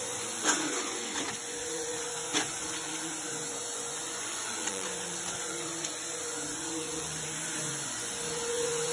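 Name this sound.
vacuum cleaner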